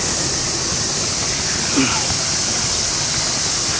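Steady rush of water pouring over a low ledge in a pond. A brief falling sound comes about two seconds in.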